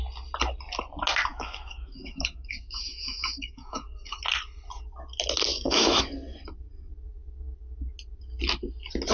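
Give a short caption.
Close-miked eating of frozen ice cream bars.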